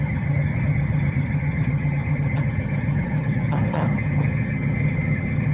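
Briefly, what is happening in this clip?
1979 Pontiac Trans Am's 403 Oldsmobile V8, bored .030 over with a mild cam and breathing through headers and Flowmaster mufflers, idling with a regular pulse as the car rolls slowly.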